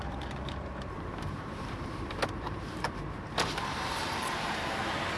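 Car engine running, heard from inside the cabin, a steady low hum with road noise that grows louder about two-thirds of the way through. Two sharp clicks about a second apart in the middle.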